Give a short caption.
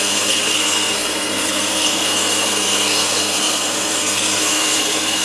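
Table saw cutting a cove, the board fed at an angle across the spinning blade so that the blade scrapes a hollow into its face: a steady loud cutting rasp over the motor's hum.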